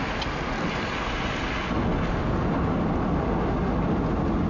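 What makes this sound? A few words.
wind and rain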